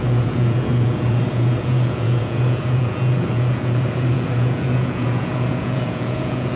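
Low electric hum from the aquarium's pumps, pulsing a little over twice a second, over a steady hiss of moving water.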